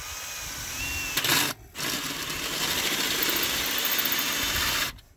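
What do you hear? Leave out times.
Milwaukee cordless drill turning a 1-3/8-inch Milwaukee Hole Dozer bi-metal hole saw through the steel wall of an old cement mixer drum.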